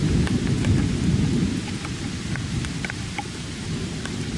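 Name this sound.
thunderstorm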